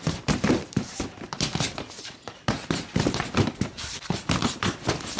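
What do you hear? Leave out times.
Rapid, irregular hand strikes on a freestanding mannequin training dummy with padded vinyl arms.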